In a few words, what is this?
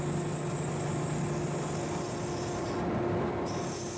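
wood lathe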